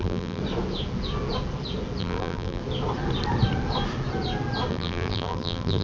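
A bird chirping repeatedly in the background: short, faint, high falling chirps, about three a second, over a low hum.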